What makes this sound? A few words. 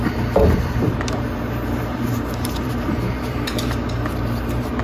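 screw handling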